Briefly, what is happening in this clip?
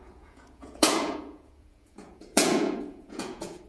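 A German shepherd nosing and pushing at a small wooden box on a wooden plank, knocking and rattling it. Light wooden clicks.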